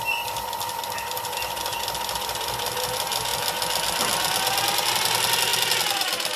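Straight-stitch sewing machine starting up suddenly and running steadily as it stitches down a single-fold seam, with a fast even rattle of needle strokes over a steady whine.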